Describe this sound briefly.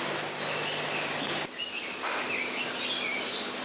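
Small birds chirping over a steady low hum and hiss of aquarium equipment.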